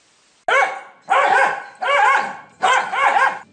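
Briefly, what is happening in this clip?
A dog barking over and over in a high, wavering voice.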